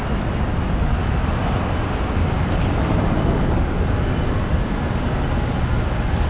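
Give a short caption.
Busy city street traffic: buses and cars passing with a steady low engine rumble and tyre noise.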